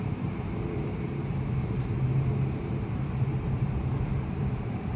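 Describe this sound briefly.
Cabin sound of an ATR 72-500's Pratt & Whitney PW127 turboprop engines and propellers: a steady drone with a low propeller hum that swells and fades slightly, heard from a seat beside the engine.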